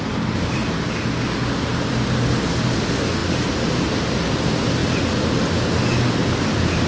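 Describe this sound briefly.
Steady outdoor background noise, a low hum under an even hiss.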